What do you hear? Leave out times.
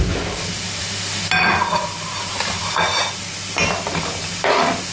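Chopped onions frying in hot rapeseed oil in a pan, a steady sizzle.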